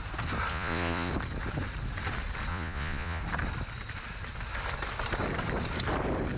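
Mountain bike descending a rocky trail at speed: wind buffeting the action-camera microphone over the rumble of tyres on rock and dirt, with frequent knocks and rattles as the bike hits bumps.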